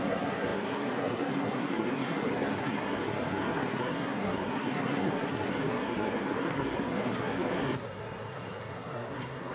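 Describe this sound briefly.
A John Deere 210K tractor loader's diesel engine runs with a steady note while the machine works.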